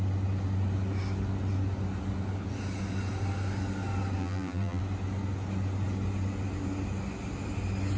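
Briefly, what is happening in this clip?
E235-1000 series electric train standing at the platform with a steady low hum.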